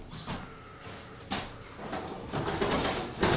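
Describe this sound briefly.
Footsteps, knocks and bumps on wooden stairs and floorboards.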